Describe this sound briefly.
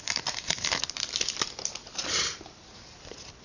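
Foil trading-card booster pack wrapper being torn open and crinkled, a run of irregular crackly rustles and tears, with cards rustling against it.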